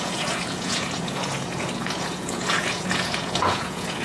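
Tomato, daikon and ground-pork stew sizzling in a frying pan while a spatula stirs and scrapes through it, with a sharper knock about three seconds in. The sound cuts off suddenly at the end.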